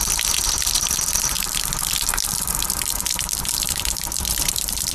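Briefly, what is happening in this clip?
Water spraying from a garden hose onto plants and soil: a steady, fine spatter of many small drops.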